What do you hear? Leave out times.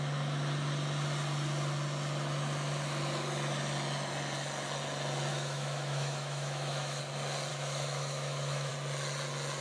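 International 1066 Turbo farm tractor's turbocharged diesel engine running hard under load while pulling a weight-transfer sled.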